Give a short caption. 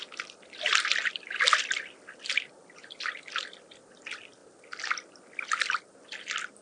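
Small lake waves lapping at the shore: irregular short splashes and trickles, one after another.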